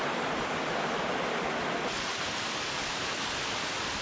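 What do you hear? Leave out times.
A small waterfall and mountain stream rushing steadily over rocks.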